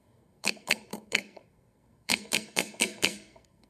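Fingers knocking on a miniature toy elf door: four quick knocks about half a second in, then after a pause five more.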